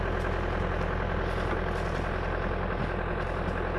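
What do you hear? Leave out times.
A vehicle engine idling steadily, with an even low hum that holds throughout.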